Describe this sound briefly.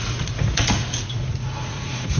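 Garage work sounds under a steady low hum.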